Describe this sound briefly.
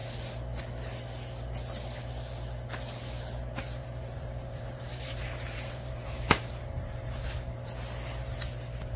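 Kitchen paper rustling and crinkling as hands fold and press it around a raw fish fillet.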